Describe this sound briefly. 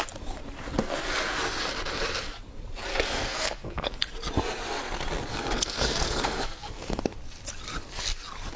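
Deep-freezer frost being bitten and scraped: a dense, continuous run of crackling crunches.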